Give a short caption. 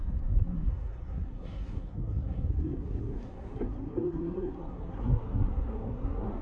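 Ride1Up Cafe Cruiser electric bike being ridden along a street: steady low wind rumble on the handlebar microphone with tyre noise on damp pavement.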